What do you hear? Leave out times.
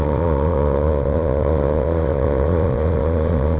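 Yamaha YZF-R7's parallel-twin engine running under way through an SC-Project exhaust, its pitch drifting gently with the throttle.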